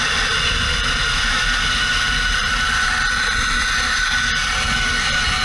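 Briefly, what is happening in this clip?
Zipline trolley pulleys running along a steel cable under a rider's weight, with wind buffeting the microphone.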